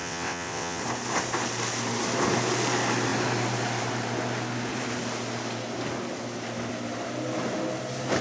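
Outboard motors of water taxi speedboats running at speed, a steady engine hum over the rushing hiss of the wake and spray. Two short sharp knocks near the end.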